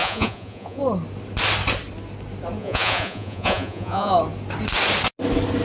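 Fireworks going off in the sky: a series of about seven sharp bangs at irregular intervals, some in quick pairs.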